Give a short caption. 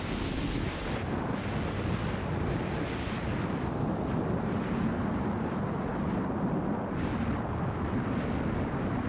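Loud, steady rush of freefall wind blasting across the camera's microphone during a tandem skydive.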